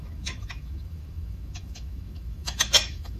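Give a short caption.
Steel brake brackets and bolts clicking and clinking against the rear axle flange as they are fitted by hand.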